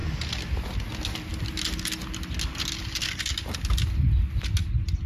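Tent poles being handled and unbundled: a run of light clicks and rattles, with one sharper clack about a second before the end, over a low rumble.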